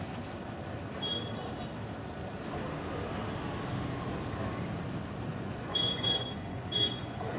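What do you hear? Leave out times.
Cabin noise inside a moving bus: a steady engine and road-noise drone.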